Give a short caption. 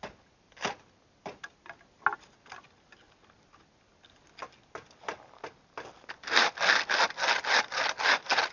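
Hand saw cutting firewood in several bouts of back-and-forth strokes, with pauses and a few slower single strokes between them.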